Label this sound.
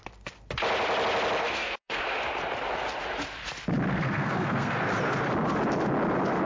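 machine gun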